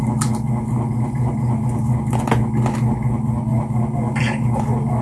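Someone eating rice and chicken by hand: a few faint clicks and mouth smacks over a steady low hum.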